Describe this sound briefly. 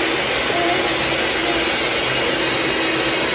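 Steady whirring noise of a running household appliance motor, with a constant low hum underneath.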